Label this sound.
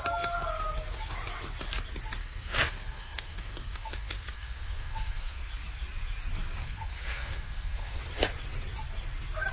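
rooster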